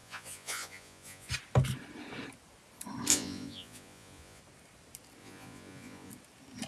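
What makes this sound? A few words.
scissors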